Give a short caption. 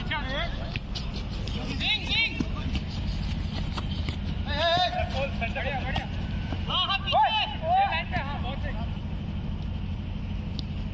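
Footballers shouting short calls to one another in bursts across the pitch, over a steady low rumble, with a few sharp knocks of the ball being kicked.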